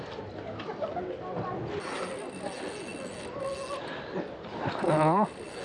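Low outdoor background murmur with a faint steady high-pitched whine, broken about four and a half seconds in by a short drawn-out vocal exclamation.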